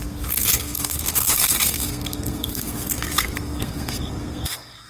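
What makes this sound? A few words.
plastic wrap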